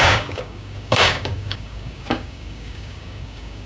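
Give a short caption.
Plastic toy track pieces clicking and knocking as they are fitted together.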